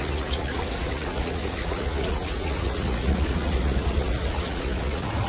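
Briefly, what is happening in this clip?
Steady trickle of running water in an aquarium tank.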